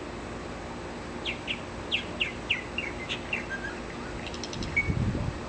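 Male purple martin singing: a quick run of about eight short, downward-sweeping chirps starting about a second in, then a few scattered lower notes and a brief ticking rattle. A low rumble comes in near the end.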